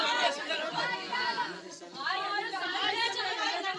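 Several people talking at once: overlapping chatter, with a brief lull about halfway through.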